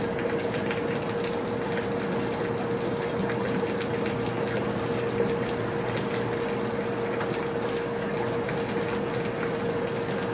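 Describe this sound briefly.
Steady rain falling, with a constant low hum underneath.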